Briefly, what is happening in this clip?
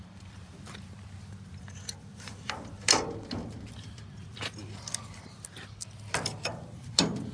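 Metal knocks and clanks from a steel dump-trailer tailgate being closed and latched.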